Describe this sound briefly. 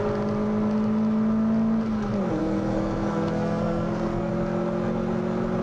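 The 1997 Mitsubishi Colt's 1.6-litre four-cylinder engine, heard from inside the cabin, pulling hard on track with road and wind noise.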